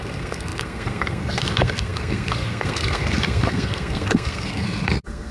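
Outdoor background noise: a low wind-like rumble with a few scattered clicks and knocks, cutting off suddenly about four and a half seconds in.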